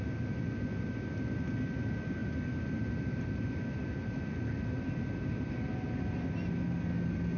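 Cabin noise inside a Boeing 737-700 in flight: the steady roar of airflow and its CFM56 jet engines, with a thin high whine throughout. A low droning hum comes in near the end.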